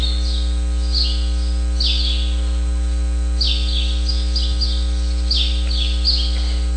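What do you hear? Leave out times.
Steady electrical mains hum, with a small bird chirping over it in quick little runs of short high notes.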